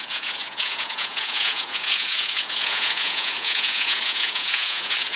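Thin plastic strips crinkling and rustling as hands pull and knot them, in quick irregular crackles with a louder rustle near the end.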